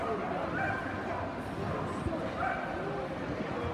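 Dogs yipping and barking several times over steady crowd chatter in a large, busy exhibition hall.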